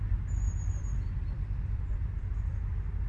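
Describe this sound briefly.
Low, uneven rumble of wind on the microphone.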